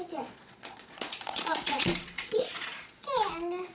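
Crinkling and clicking of a plastic LOL Surprise Confetti Pop ball as it is handled and worked open, loudest in the middle. A child's voice makes short sliding calls at the start and about three seconds in.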